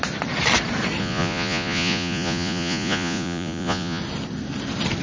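Close handling noise of leaves brushing and rustling against the phone as a hand pushes through foliage to a bird nest, with a sharp click about a third of half a second in, another about half a second in, and a few lighter ticks after.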